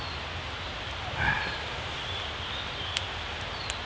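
Small wood campfire crackling, a few sharp pops over a steady hiss, with a short louder sound about one and a half seconds in as snails are set into the ashes.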